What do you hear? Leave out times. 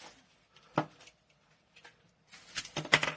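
Small metal parts of an air solenoid valve being handled and set down: scattered sharp clicks and knocks, about five.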